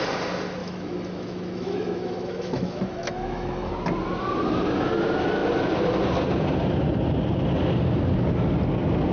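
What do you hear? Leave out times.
Automatic car wash air dryer blowers, heard from inside the car's cabin.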